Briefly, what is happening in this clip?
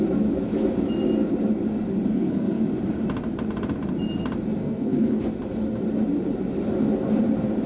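Matterhorn Gotthard Bahn electric train running through a tunnel, heard from inside the driver's cab: a steady rolling rumble with a low motor hum.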